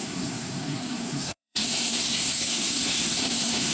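Tomatoes and salt sizzling in hot oil, a steady hiss. It cuts out for an instant about one and a half seconds in and comes back louder.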